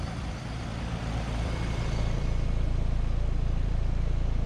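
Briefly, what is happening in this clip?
American Standard Silver Series heat pump outdoor unit in defrost.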